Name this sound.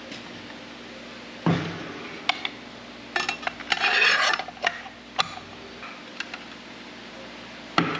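circular saw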